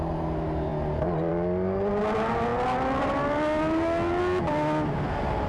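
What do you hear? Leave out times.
Kawasaki Ninja H2R's supercharged inline-four running at road speed. Its pitch climbs and falls again and again as the throttle is opened and eased.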